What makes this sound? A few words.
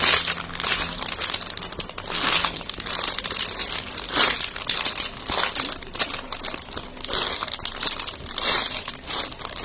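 plastic bag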